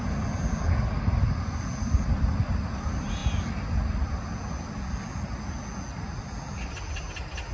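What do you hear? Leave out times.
Insects chirping.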